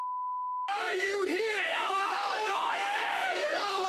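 A censor bleep, one steady beep lasting most of the first second, then a group of teenagers yelling and shouting over one another.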